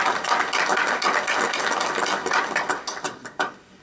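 A small audience applauding: many quick, uneven hand claps that thin out and stop shortly before the end.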